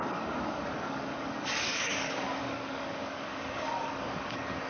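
Oslo SL79 articulated tram passing close by on street track, with a steady running hum and rumble. There is a short burst of hiss about two seconds in and a sharp click near the end.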